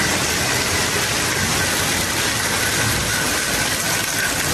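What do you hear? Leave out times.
Heavy rain falling steadily, with water streaming off the porch roof edge in runoff; a steady high-pitched tone sits underneath the rain.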